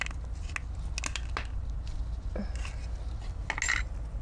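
Drip-irrigation hole punch being pressed into black poly drip tubing: small clicks and handling rustles, then one sharp click nearly four seconds in as the punch pops through the tubing wall.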